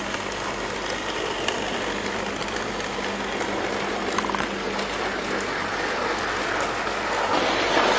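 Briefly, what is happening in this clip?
Hornby OO gauge Class 67 model locomotive running on the track with its coaches, a steady motor hum and wheel rumble growing louder as it comes closer, with a few sharp clicks along the way. The owner takes the motor's odd sounds for sparking, a sign it may be due for a service.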